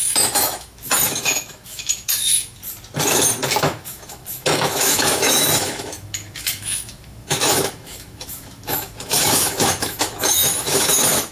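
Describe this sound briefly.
Steel hand wrenches clinking and a ratchet clicking in quick, even runs as the nuts on the crankcase bolts of a Harley-Davidson 45 flathead engine are run down and tightened.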